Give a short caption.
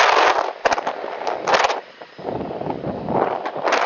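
Boeing 757 jet engines running with the exhaust pointed towards the microphone, the jet blast buffeting it in rough, crackling gusts.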